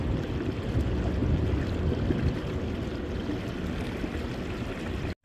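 Canoe under way at full speed on a 30 lb electric trolling motor: a steady rush of water along the hull mixed with wind noise. It cuts off abruptly near the end, leaving quiet room tone.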